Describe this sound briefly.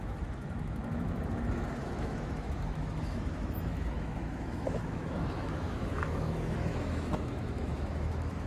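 Riding noise from an electric-assist bicycle: wind over the microphone and tyres on the road surface.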